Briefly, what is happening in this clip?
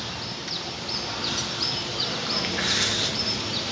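Small birds chirping over a steady noisy background, with a few sharp knocks.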